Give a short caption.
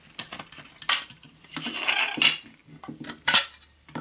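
Gloved hands dismantling a rusty pressed-steel Tonka toy truck: scattered small clicks and knocks of metal and hard plastic parts.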